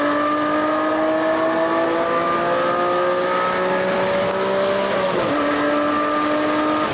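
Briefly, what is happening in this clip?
2005 BMW M3's S54 straight-six, with aftermarket headers and a custom Magnaflow rear section, running at full track pace.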